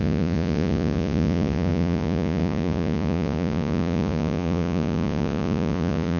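Ocean surf breaking on the beach, heard as a steady low rumble, with wind buffeting the microphone.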